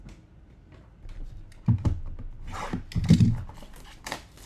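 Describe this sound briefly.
Crinkling and tearing of packaging as sealed trading-card boxes and packs are opened by hand.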